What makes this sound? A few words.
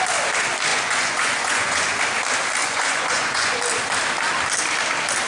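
applause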